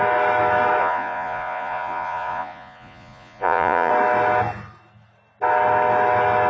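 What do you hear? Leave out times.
Railroad crossing horn sounding a long, long, short, long pattern in a steady multi-note chord.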